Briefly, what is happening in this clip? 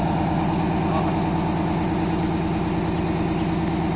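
Fire truck engine idling steadily.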